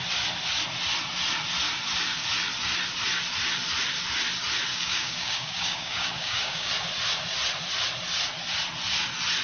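Handheld sanding block rubbing back and forth over dried drywall joint compound, a dry scratchy hiss in a steady rhythm of short strokes. It is feathering the sharp edges of the compound around a drywall patch so they blend smoothly into the wall.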